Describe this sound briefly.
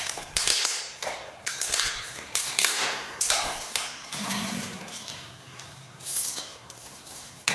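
Plastic DVD discs being bent and snapped apart by hand, with irregular sharp cracks and the clatter of shards against each other.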